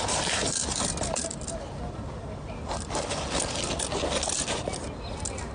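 Close handling noise: rustling and scraping of a tape measure against large squash leaves and the fruit, with a few sharp clicks, in two bouts with a short lull between.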